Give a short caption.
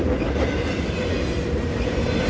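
Cars of a long CSX mixed-freight (manifest) train rolling past at speed: a steady rumble with a fast, uneven run of wheel clicks over the rail joints and a faint steady tone underneath.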